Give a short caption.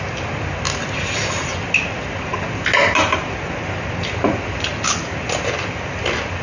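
Chopsticks and a metal spoon clicking and scraping against a non-stick electric cooking pot while spicy instant noodles are eaten from it.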